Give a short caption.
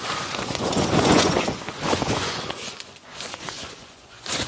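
Camping gear being handled and packed: irregular rustling of fabric and bags in uneven bursts.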